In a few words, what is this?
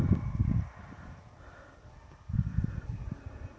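microphone buffeting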